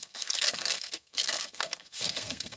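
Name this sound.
foil wrapper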